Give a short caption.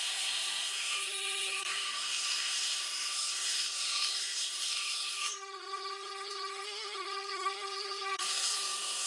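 Table saw on a combination woodworking machine ripping a thick timber block lengthwise: a steady whine from the motor and spinning blade under the rasping of the cut.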